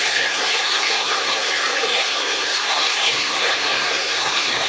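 Steady hiss of chopped vegetables steaming and sizzling in a stainless steel pot on the stove.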